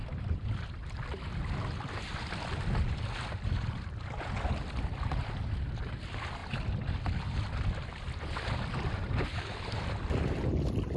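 Wind buffeting the microphone over choppy loch water, with waves slapping and splashing against the bow of a kayak being paddled into the chop.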